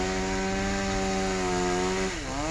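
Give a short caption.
Chainsaw running at high speed, cutting through a tree limb with a steady high engine note.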